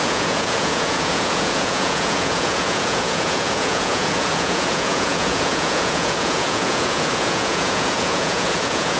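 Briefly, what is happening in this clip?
Steady rushing of an 8 m waterfall that a rock splits into two streams, falling into a plunge pool. It is a constant, even hiss of water with no change in level.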